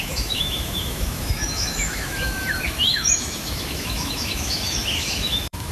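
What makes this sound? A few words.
footsteps, birds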